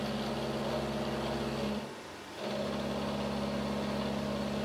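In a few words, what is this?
milling machine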